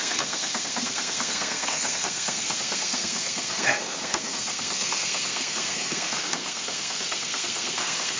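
Live-steam plant of a model steam boat running: a steady loud hiss of steam over a fast, light mechanical ticking from the Stuart 5A engine and the Southworth 12 steam feed pump, the pump working water into the boiler at low steam pressure. A short high chirp comes about four seconds in.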